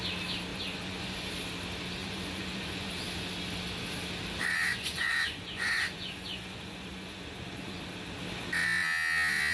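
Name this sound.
crow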